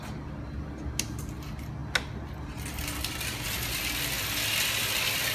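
A patio enclosure curtain being drawn closed along its overhead track: two sharp clicks about a second apart, then about three seconds of steady sliding noise as it runs across the opening.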